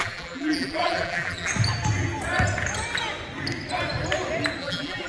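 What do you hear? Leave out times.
Basketball game on a hardwood gym floor: a basketball bouncing and dribbling in repeated sharp knocks, sneakers squeaking in short glides, and players' voices calling out, all echoing in the large gym.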